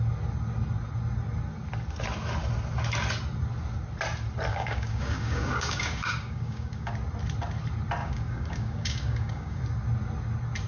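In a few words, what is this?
wiring work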